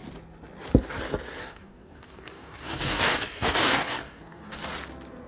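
Packing material rustling and crinkling as a shipping box is unpacked by hand, with a sharp knock about half a second in.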